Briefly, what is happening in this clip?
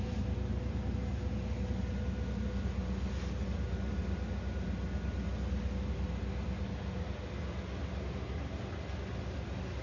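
Iveco Urbanway 18 articulated bus's natural-gas engine running steadily, a low hum heard from inside the driver's cab.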